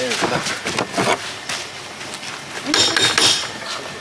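Wrestling ring bell struck three times in quick succession about three seconds in, with a bright metallic ring: the bell signalling the start of the match.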